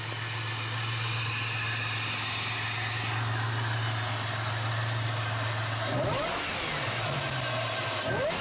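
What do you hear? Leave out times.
2002 Pontiac Grand Prix GTP's supercharged 3.8-litre V6 idling steadily.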